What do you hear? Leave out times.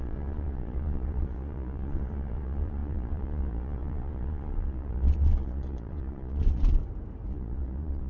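Steady low road and engine rumble of a car being driven, heard from inside the cabin.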